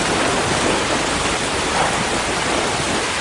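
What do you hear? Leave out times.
Steady rain falling.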